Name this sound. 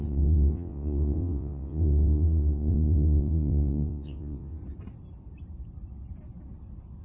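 thunder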